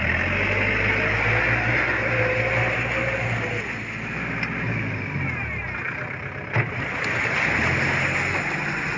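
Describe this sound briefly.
Tractor's diesel engine running under load as it pulls a rotary tiller through flooded, muddy field soil. The engine speed dips and recovers several times.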